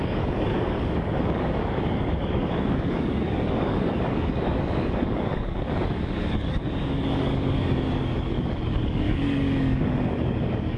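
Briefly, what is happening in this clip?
Motorcycle engine on the move, its pitch rising and falling repeatedly as it is revved out and eased off through a series of bends, heard from on board over heavy wind and road noise.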